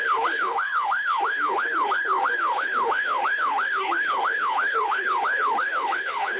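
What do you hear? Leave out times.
RadioShack weather alert radio sounding its siren alarm for a received weather warning.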